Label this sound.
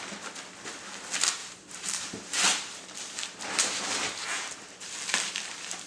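bubble wrap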